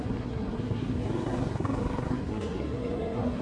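Street traffic noise: motor vehicle engines, motorcycles among them, rumbling steadily.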